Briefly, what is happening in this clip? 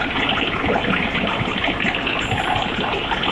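Milling head of a large planer-type milling machine face-milling a metal shredder grate, a steady rushing grind of the cutter through the metal.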